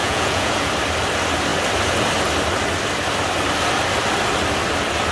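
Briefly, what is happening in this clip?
Heavy rain pouring down steadily, a dense, even hiss with no let-up.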